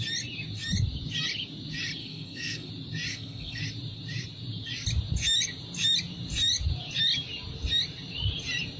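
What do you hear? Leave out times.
Nestlings begging.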